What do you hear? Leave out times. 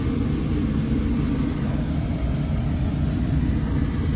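Loud, steady, deep roar of engine and airflow inside the cabin of a Southwest Boeing 737 in flight, with the cabin depressurised and the oxygen masks down during an emergency descent.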